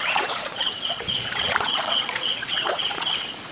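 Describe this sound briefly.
Floodwater splashing and sloshing in irregular strokes, over an insect's fast pulsing trill that breaks off briefly a few times, and a steady high hiss.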